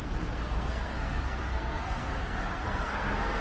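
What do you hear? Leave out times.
Road traffic passing on a city street.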